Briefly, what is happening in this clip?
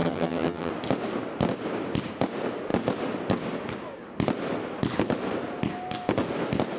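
Aerial fireworks display: shells bursting in rapid succession.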